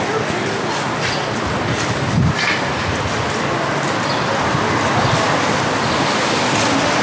people in the terrasse, walkers in the street, lunch time
Sollefteå, Sweden